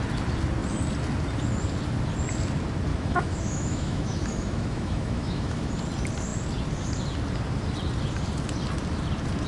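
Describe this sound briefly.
Mallard ducks feeding, giving a few short, soft calls.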